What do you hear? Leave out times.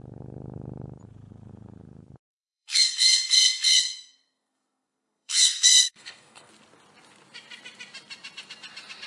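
Scarlet macaws calling.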